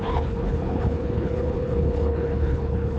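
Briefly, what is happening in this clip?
Airliner cabin in flight: the steady drone of engines and rushing air.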